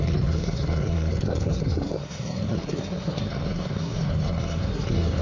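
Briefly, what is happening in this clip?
Boat engine running steadily under way, a low drone with water splashing along the hull.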